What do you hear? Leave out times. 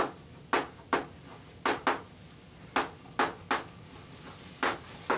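Chalk writing on a blackboard.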